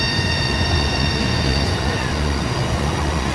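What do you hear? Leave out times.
Steady low outdoor rumble.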